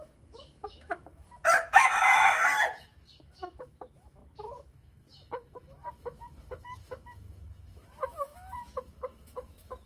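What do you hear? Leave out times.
Laying hens settled in nest boxes, clucking in short, irregular clucks throughout.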